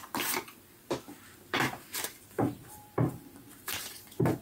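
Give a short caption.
A deck of reading cards handled and shuffled by hand: about ten faint, soft taps and flicks at irregular intervals.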